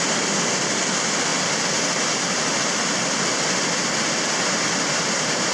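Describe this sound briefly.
Waterfall cascading over rock ledges: a steady, loud rush of white water.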